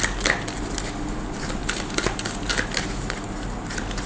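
A deck of tarot cards being shuffled and handled by hand: a run of irregular, quick papery clicks and snaps as the cards slide and tap together.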